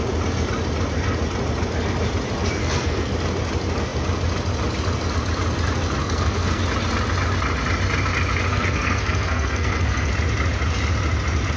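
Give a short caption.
Diesel-hauled passenger train pulling slowly out of the station, its coaches rolling past with a steady low engine rumble.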